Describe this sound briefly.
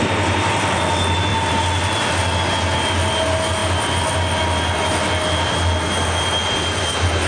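Diesel-hauled freight train passing, its locomotives and rolling cars giving a steady loud rumble.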